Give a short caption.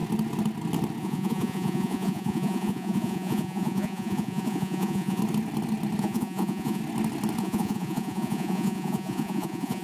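Asphalt modified race car's V8 engine idling steadily and loudly.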